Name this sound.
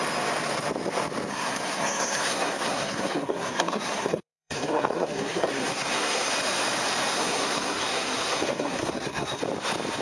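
tram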